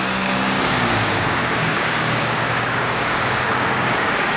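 Road traffic: a steady wash of car engine and tyre noise from slow, queued city traffic, with a low engine hum that sags slightly in pitch over the first few seconds.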